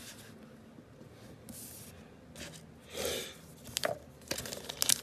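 Trading cards being handled quietly on a table, then the plastic wrapper of a sealed Topps baseball card pack crinkling as it is picked up. The sharp crinkles grow busier toward the end.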